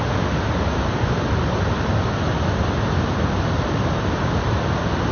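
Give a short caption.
River in flood rushing over rocky rapids: a steady, unbroken rush of turbulent water.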